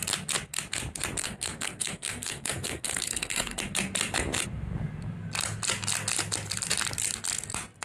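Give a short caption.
Crinkly candy wrappers of individually wrapped jelly sweets being handled and pulled open by hand. The crackling comes in bursts with a few short pauses between them.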